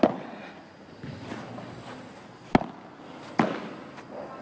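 Padel ball being struck by rackets and bouncing during a rally: three sharp pops with a short ringing tail, the loudest a little under three seconds in and another under a second later.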